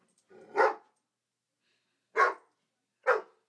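Young Great Dane mix giving three loud single barks, one about a second in and two close together near the end: alarm barking at a bug.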